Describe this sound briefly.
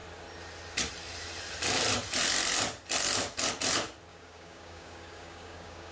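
Cordless drill driving screws into a canoe's vinyl gunwale.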